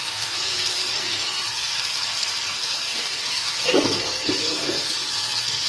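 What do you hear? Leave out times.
Sliced onions frying in hot oil in a steel kadai.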